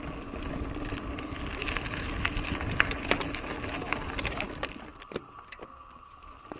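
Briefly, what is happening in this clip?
Trek Fuel EX 7 full-suspension mountain bike riding over gravel and a dirt singletrack.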